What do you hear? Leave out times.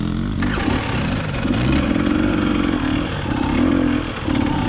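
KTM enduro motorcycle engine working over rocky ground: a string of short throttle blips.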